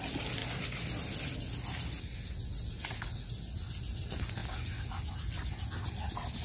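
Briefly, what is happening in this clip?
Steady high-pitched chirring of evening insects.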